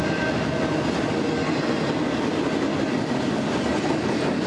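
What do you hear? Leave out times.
Double-stack container train's well cars rolling past at close range: a steady rumble and clatter of steel wheels on the rails.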